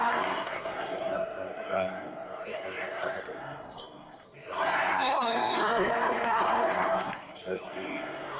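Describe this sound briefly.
Game sound in a basketball gym: a basketball bouncing on the hardwood court against the hall's steady background. Voices shout and cheer in bursts several times.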